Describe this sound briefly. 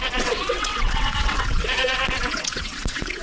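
A flock of goats and sheep bleating, many calls overlapping one another, with a few sharp knocks among them.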